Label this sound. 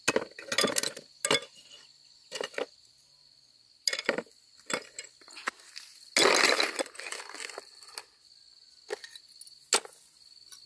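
objects clattering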